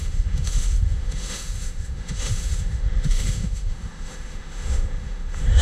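Hand saw cutting firewood in slow strokes, a rasp about once a second, over the low steady rumble of an idling car engine. The sawing stops about three and a half seconds in.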